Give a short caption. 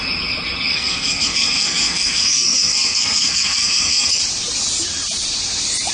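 Steady, high-pitched chorus of insects droning without pause, with a few short bird calls breaking through at intervals.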